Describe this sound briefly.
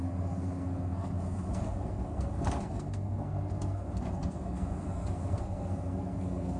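Cat 385C L excavator's C18 diesel engine running steadily under load, heard from inside the cab while digging and loading topsoil.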